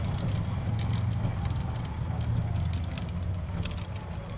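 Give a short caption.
Golf cart driving along, with a steady low running hum and scattered light clicks and rattles.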